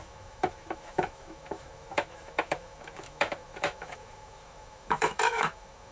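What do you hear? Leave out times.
Screwdriver undoing screws in the plastic base of a mixer grinder: irregular clicks and small knocks of metal on plastic.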